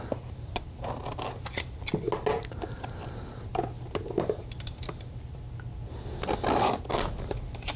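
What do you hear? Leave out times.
Cellophane wrap being cut with scissors and peeled off a small cardboard box.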